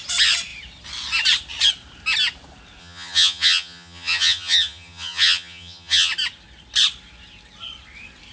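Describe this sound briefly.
Rose-ringed parakeets (Indian ringnecks) squawking.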